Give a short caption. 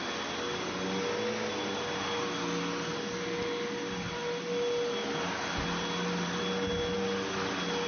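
Upright bagless vacuum cleaner running on carpet: a steady whirring whine with a lower tone that keeps rising and falling as it is pushed back and forth.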